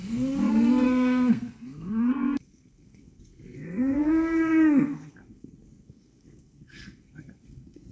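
Hereford cattle (young steers and heifers) mooing: three calls, each rising then falling in pitch. The second is cut off abruptly, and the third comes after a short gap. Low background noise follows.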